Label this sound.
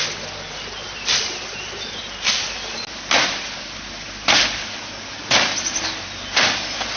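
strikes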